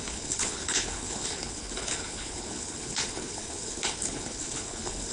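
Small knife scraping and picking at the inner skin of a raw sweet chestnut, giving faint scattered clicks and a short scratchy scrape near the end; the raw skin is hard to get off.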